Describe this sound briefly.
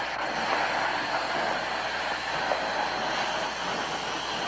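Workshop machinery running, a steady dense mechanical noise with no let-up.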